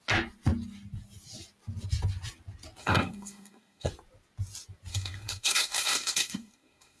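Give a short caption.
1989 Fleer baseball cards being flipped through by hand, card stock sliding and flicking against card in short, irregular strokes.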